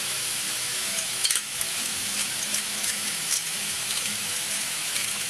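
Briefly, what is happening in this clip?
Beef mince with fried onion and carrot sizzling steadily in a non-stick frying pan, with a few light clicks.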